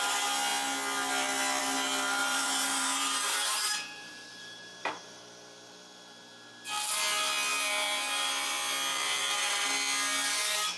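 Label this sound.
table saw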